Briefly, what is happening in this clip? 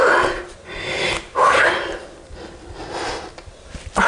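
A woman breathing hard during a fast interval exercise.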